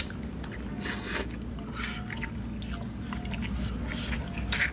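Chicken feet being eaten: wet smacking, sucking and biting sounds come in a handful of short sharp bursts, the longest about a second in.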